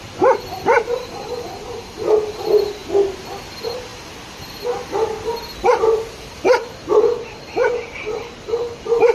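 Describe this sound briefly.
Bhotia (Himalayan sheepdog) barking over and over in short, sharp barks at an uneven pace: alarm barking at a leopard that has come to the farm.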